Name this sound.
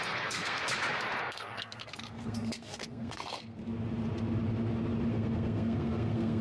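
pistol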